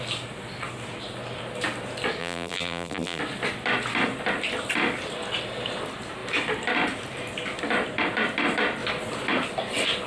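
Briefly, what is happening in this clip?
A person eating rice and curry by hand from a plate.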